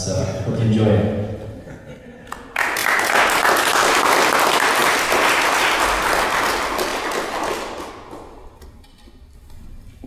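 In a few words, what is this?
applause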